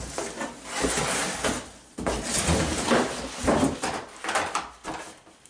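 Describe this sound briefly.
Plastic wrap and cardboard packing boxes rustling and crinkling as they are handled and rummaged through, with occasional knocks.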